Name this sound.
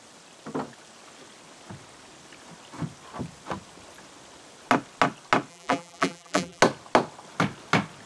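hammer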